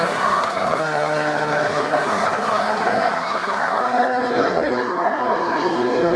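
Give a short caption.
Cars driven hard past one after another, their engines revving and rising and falling in pitch through gear changes and lifts.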